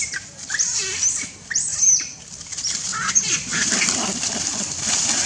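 Macaques screaming: a quick run of short, shrill screams, several in the first two seconds and more about three seconds in, as the monkeys chase one another.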